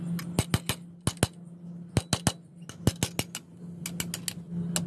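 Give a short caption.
A chisel ground from an old flat spade drill bit cutting a hinge recess into a wooden board.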